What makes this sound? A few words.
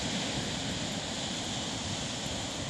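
ocean surf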